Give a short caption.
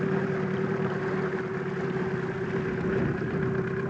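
Small outboard motor running steadily at low trolling speed, one even engine note.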